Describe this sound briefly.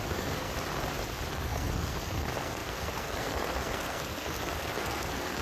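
Heavy monsoon rain hissing steadily on an umbrella.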